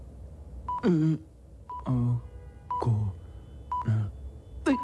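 Radio time signal: six pips about a second apart, the last one held longer to mark the hour. Each pip is followed by a short voice sound sliding down in pitch, and these are louder than the pips.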